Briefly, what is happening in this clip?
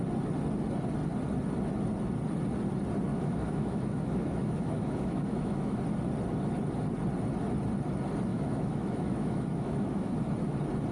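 Helicopter in flight: the steady drone of its engine and rotor, with a thin high-pitched whine held on top.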